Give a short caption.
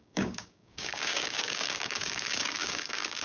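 Thin plastic carrier bag rustling and crinkling in irregular bursts as a hand rummages through it among ice cream tubs and wrapped bars, with a few sharp knocks of the packages.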